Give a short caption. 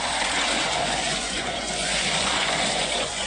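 Skateboard wheels rolling over wet asphalt, a steady hiss of water under the wheels.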